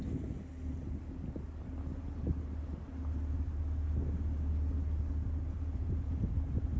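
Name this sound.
ship engine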